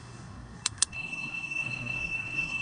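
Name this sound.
multimeter beeper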